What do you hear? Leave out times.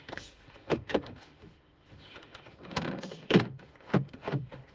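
Irregular clicks and knocks of tools and plastic dashboard trim being handled while bolts are removed from a car's dash.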